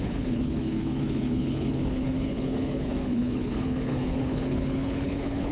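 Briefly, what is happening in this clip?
Sportbike engine running at riding speed, heard from on board, its pitch slowly rising and falling with the throttle over a steady rush of wind noise.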